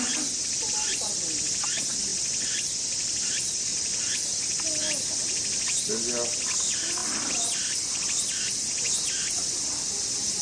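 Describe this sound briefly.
Steady, high-pitched drone of cicadas calling in chorus.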